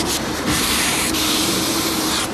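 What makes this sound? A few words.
paper towel rubbing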